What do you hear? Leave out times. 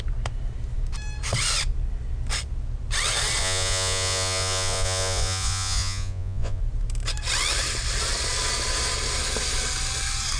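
Electric precision screwdriver backing out the small Phillips screws that hold a laptop battery, its motor whining in a series of short runs with brief stops between.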